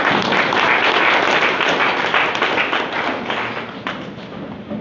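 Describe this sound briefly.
Audience applauding.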